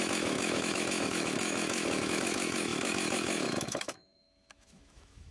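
Vintage Husqvarna 298 XP two-stroke chainsaw running steadily, then shut off: the engine cuts out suddenly about three and a half seconds in.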